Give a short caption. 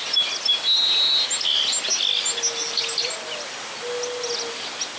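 Outdoor ambience of wild birds chirping and calling.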